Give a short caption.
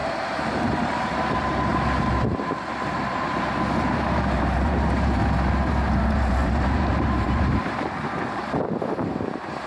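Shantui DH17 C2 crawler bulldozer pushing soil: its diesel engine running under load, with a dense, steady clatter of the steel tracks.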